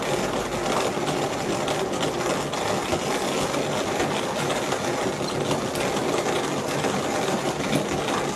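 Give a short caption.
Hand-cranked coffee grinder grinding whole coffee beans.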